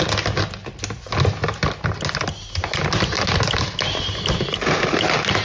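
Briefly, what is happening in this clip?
Plastic granola bag being handled and crinkled, the granola rattling inside it: a dense, irregular patter of small sharp clicks and crackles.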